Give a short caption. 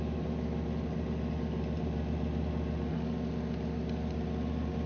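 Chevrolet 327 small-block V8 running at a steady speed on an engine dyno.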